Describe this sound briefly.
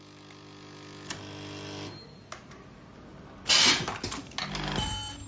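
Carbon-granule filling and ultrasonic welding machine for mask cups, cycling automatically.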